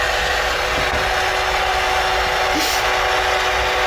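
Milwaukee M12 cordless caulk gun's brushed motor running steadily, driving the plunger at speed setting 6 into a half-full tube. There is a sharp click a little over half a second in and a brief hiss about two and a half seconds in.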